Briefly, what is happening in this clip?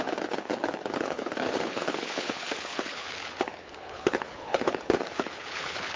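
Fireworks display: a dense, continuous crackling of many small reports.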